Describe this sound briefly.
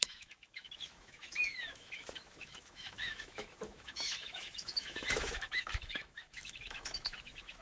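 Crested wood partridges foraging: continual small rustles and clicks of birds pecking and stepping about, with scattered short whistled chirps.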